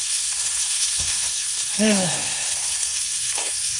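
Balls of ground beef mixed with breadcrumbs sizzling on a hot Blackstone flat-top griddle, a steady high hiss.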